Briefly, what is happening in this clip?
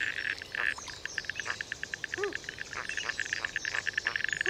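A steady animal chorus of rapidly pulsed, trilling calls, with scattered higher chirps.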